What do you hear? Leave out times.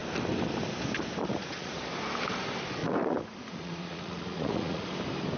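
An off-road 4x4 driving over a rough sand track, heard from the vehicle: a steady engine hum with tyre and wind noise, and a few sudden jolts.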